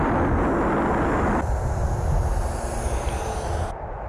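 Twin electric motors and propellers of an AtomRC Swordfish RC plane flying low, with heavy wind rush. About one and a half seconds in, the sound drops abruptly to a fainter, thinner motor whine.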